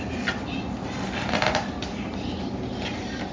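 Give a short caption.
Pages of a large hardcover picture book being turned by hand: soft paper rustles and scattered light taps and clicks.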